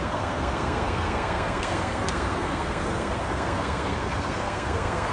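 Steady busy shopping-mall ambience while riding an escalator: an even wash of crowd and building noise over a low rumble, with one faint click a little after one and a half seconds in.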